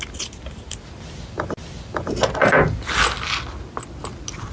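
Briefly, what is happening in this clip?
Hands handling small plastic cosmetic containers over slime: light clicks and ticks of caps and cases.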